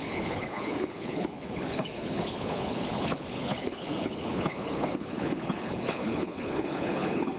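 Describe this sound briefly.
Narrow-gauge vintage passenger carriages rolling slowly past, their wheels clattering and knocking over the rail joints.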